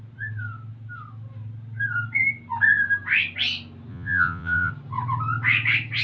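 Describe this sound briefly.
White-rumped shama singing a varied run of short whistled phrases, chirps and a rattling trill, with hardly a pause; the male is in breeding condition and calling for a mate.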